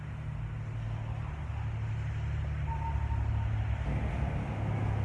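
Steady low rumble of a running vehicle engine, with a hiss that grows louder about three and a half seconds in.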